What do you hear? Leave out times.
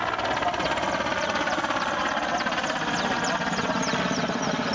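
Mil Mi-8 helicopter flying low overhead: the steady, rapid chop of its rotor blades with a high turbine whine.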